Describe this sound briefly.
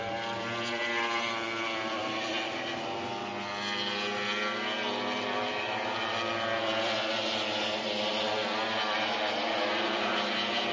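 MotoGP racing motorcycles running at high revs along the circuit, the notes of more than one bike heard at once, their pitch rising and falling as they go by.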